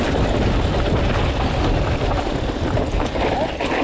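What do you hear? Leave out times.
Hardtail mountain bike riding fast down a dirt trail: wind rush on the microphone over the rattle and rumble of tyres and frame, with a steady buzzing tone underneath.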